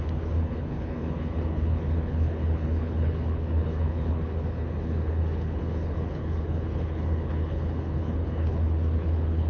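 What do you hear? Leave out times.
Jet airliner cabin noise in flight: a steady, loud, deep rumble of engines and airflow.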